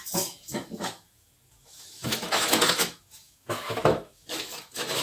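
Crumpled brown packing paper rustling and cardboard boxes being shifted and knocked as hands rummage in a large shipping box, in several short bursts with pauses between.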